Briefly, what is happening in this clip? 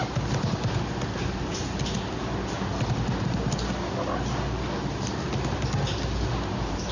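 Calico cat meowing several times.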